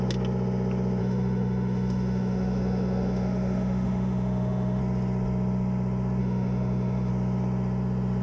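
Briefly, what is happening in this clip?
A boat's engine running steadily, a constant low drone.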